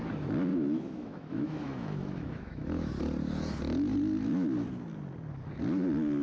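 Motocross bike engine heard from the bike itself, revving up and dropping back again and again, about once a second, as the rider works the throttle between jumps and corners. A steady rush of wind noise runs above it.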